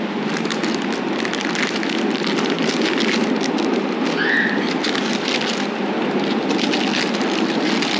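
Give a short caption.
Thin translucent wrapping sheet crinkling and rustling as hands fold it tightly around a kebab roll.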